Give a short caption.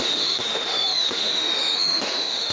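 Firework display: aerial shells bursting in about ten sharp, irregular bangs over a wavering high whistle.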